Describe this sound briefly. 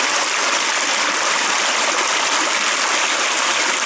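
Small rocky headwater stream rushing over stones, a steady loud rush of water.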